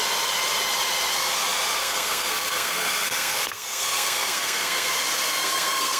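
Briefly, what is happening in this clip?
Robot vacuum cleaner running on carpet: a steady motor whine over brush and suction noise.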